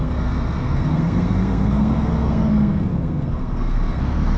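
Heavy truck's diesel engine pulling away, heard from inside the cab: a steady low rumble whose revs climb and then drop back midway. A guitar strum comes in right at the end.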